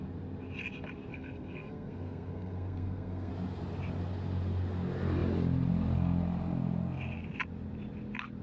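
A motor vehicle's engine swelling and fading as it passes, over a steady low hum. Two sharp clicks near the end.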